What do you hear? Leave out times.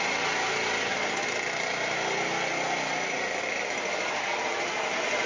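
Senior X30 kart's IAME 125 cc two-stroke engine running, its pitch rising and falling with the throttle as the kart moves off.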